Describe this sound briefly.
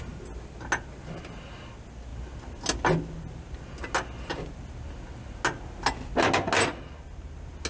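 Runs of light metallic clicks and ticks, with a few duller knocks, as screws are started and driven by hand into a parking brake boot retainer plate.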